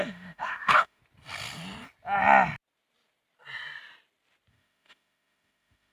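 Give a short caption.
A man groaning and crying out several times, loud and short, while breathing in hot steam from a pot of boiled herbs under a cloth.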